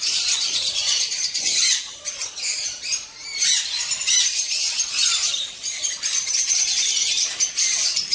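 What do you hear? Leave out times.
A room full of caged pet birds, budgerigars and parrots among them, chirping and squawking together in a dense, unbroken chorus, with many short, sharp calls standing out.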